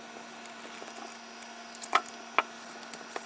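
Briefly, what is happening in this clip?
Masking tape being pulled off the roll and wrapped onto a cardboard rocket tube.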